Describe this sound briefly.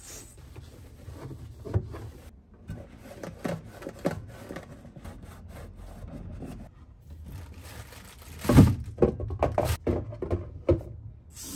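Groceries being taken out of a refrigerator.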